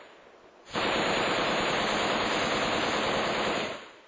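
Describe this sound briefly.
Automatic gunfire of 7.62 NATO rounds.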